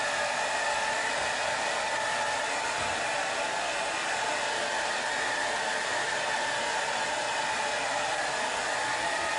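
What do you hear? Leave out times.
Handheld hair dryer running steadily, its air blown against a freshly painted canvas to dry wet acrylic layers.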